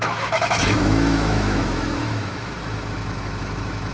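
Volkswagen Scirocco R's turbocharged four-cylinder engine starting, heard at the twin exhaust tips: it fires about a quarter second in, flares up in revs, and the pitch falls as it settles into a steady idle.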